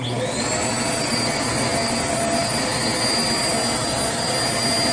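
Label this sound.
vacuum cleaner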